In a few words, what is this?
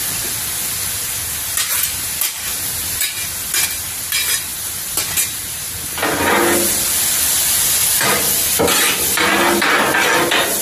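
griddle frying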